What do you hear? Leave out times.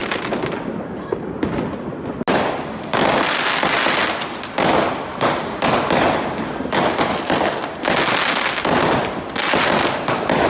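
Fireworks going off.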